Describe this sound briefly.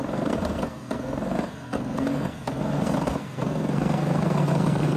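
Heavily modified 1500-wheel-horsepower diesel semi truck running hard.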